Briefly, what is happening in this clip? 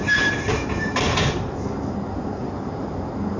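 Metal telescope mount parts and adjustment rod being handled.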